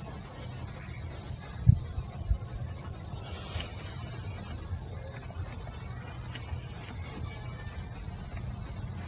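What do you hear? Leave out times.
Steady, high-pitched chorus of insects shrilling without a break, over a low rumble.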